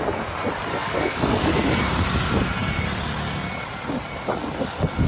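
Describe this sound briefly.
Wind buffeting the microphone over the running noise of a moving vehicle, with a faint high beep repeating at an even pace.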